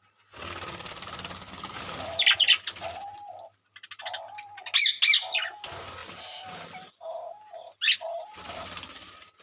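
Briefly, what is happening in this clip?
Budgerigars chirping and chattering in short bursts of fast, high notes, with quiet gaps between.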